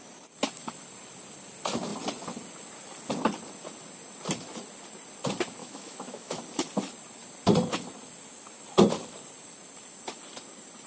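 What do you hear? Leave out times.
Heavy oil palm fruit bunches being speared with a pole and heaved into a pickup's load bed.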